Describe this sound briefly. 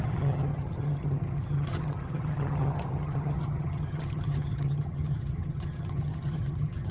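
3T Strada road bike riding along a paved road, heard through a handlebar-mounted GoPro: a steady, loud rush of wind and tyre noise, with scattered small clicks and rattles.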